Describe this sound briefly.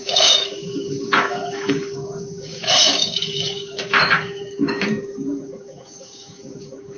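Nuts and cumin being tipped into a dry steel kadhai and the steel slotted spatula knocking against it: about eight separate sharp clatters of hard pieces and metal on metal, over a steady low hum.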